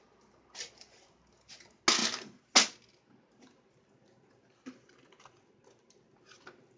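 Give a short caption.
Scattered small clicks and knocks.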